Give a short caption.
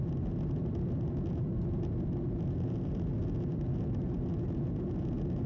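Steady cabin drone of a Boeing 737 in flight: engine and airflow noise heard from inside the cabin, with a constant low hum running through it.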